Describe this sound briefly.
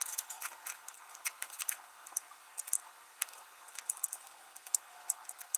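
Typing on a compact white computer keyboard.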